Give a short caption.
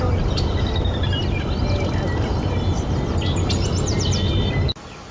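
Small birds chirping and trilling in short calls over a steady low outdoor rumble.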